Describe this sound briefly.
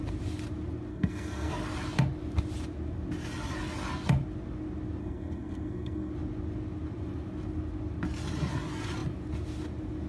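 Plastic squeegee dragged across the wet epoxy pore-fill coat on a guitar back.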